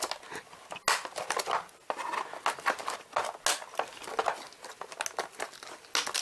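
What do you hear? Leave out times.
Cardboard packaging being cut with scissors and handled: many scattered sharp snips and clicks.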